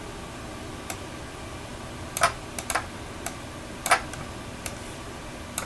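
Computer mouse clicking as files are selected and dragged: about ten sharp, irregular clicks, with two louder ones a little before the middle and about two-thirds through, over a steady low hiss of room noise.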